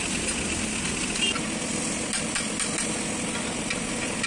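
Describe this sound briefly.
Steady mechanical rumble of running machinery, with light metallic clicks and taps of steel tools working on a truck clutch pressure plate held in a screw spring compressor.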